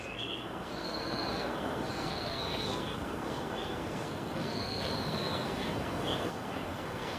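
Common kingfisher giving a series of thin, high whistled calls, some drawn out and level, some short with a dip at the end, over a steady background rush.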